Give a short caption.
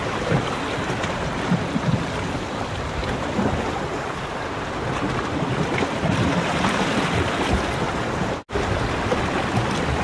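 Small waves of lagoon water lapping and splashing against a pontoon, swelling louder in a few surges.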